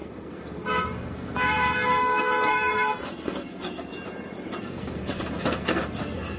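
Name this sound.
train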